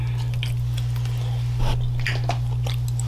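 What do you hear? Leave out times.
Close-miked eating of a seafood boil.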